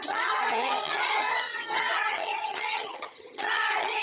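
Several people's voices talking and exclaiming over one another.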